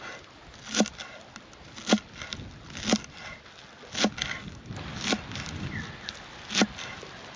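Steady chopping on wood, a sharp knock about once a second, eight strokes in all.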